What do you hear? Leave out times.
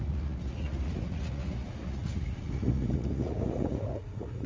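Freight wagons of a weedspray train rolling past on the rails.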